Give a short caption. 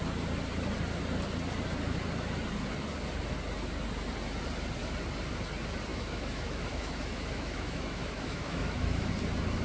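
Steady typhoon rain and wind: an even, constant hiss with a low rumble underneath.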